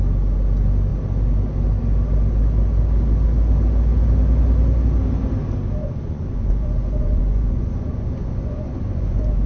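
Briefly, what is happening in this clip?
Vehicle engine running steadily while driving, heard from inside the vehicle as a low, even hum.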